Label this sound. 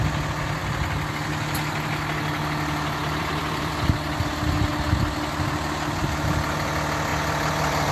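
truck engine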